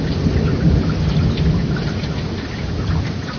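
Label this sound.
thunderstorm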